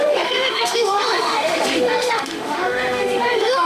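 Many children talking at once: overlapping classroom chatter, with no single voice standing out.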